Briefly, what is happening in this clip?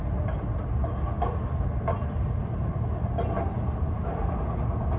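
Steady low background rumble, with a few faint soft dabs and smears of a silicone pastry brush spreading tomato sauce over a pita in an air fryer basket.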